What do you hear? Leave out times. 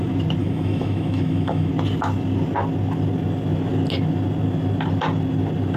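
Light clicks and taps as set chocolates are pushed out of a flexible silicone mould and set down on a hard textured tray, about seven in all.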